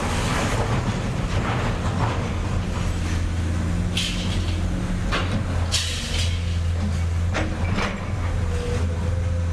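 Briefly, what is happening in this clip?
Large excavator's diesel engine running steadily, with scattered clanks and knocks throughout.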